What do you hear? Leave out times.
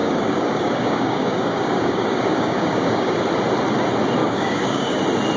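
Ocean surf breaking and washing over a rocky tidepool shelf, a steady, unbroken rush of water.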